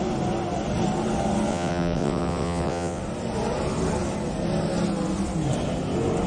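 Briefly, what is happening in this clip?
Several 360 sprint cars' V8 engines racing on a dirt oval, their engine notes rising and falling as the cars come around the track.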